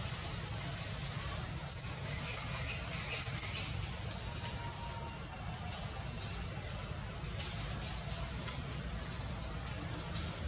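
Short, high-pitched bird chirps, the loudest coming about every two seconds, over a steady low background rumble.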